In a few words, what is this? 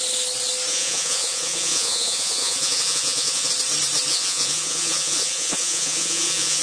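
power tool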